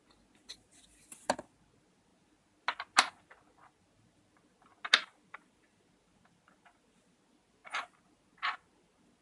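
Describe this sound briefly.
Thermaltake metal keycaps being worked out of a foam insert and set down on a wooden desk. Scattered sharp clicks and taps of metal on wood, with short stretches of rubbing and scraping against the foam.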